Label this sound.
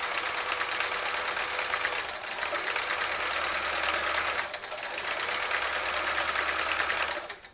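sewing machine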